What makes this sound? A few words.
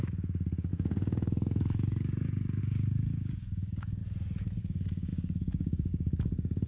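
motor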